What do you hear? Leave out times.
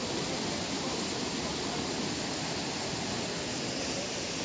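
Waterfall pouring into a narrow rock canyon.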